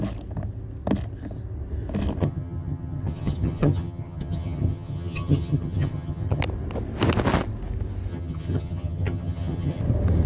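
Scattered metal clinks and clicks of hand tools working the blower motor's 5.5 mm mounting bolts under the dashboard, with a short rattling burst about seven seconds in, over a low steady hum.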